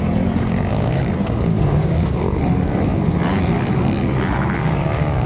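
Several motocross bikes' engines revving as a pack of riders goes over jumps, the engine notes rising and falling as throttles open and close.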